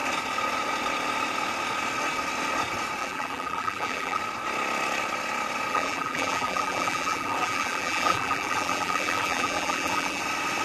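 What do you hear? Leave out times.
Dirt bike engine running steadily while riding a dirt trail.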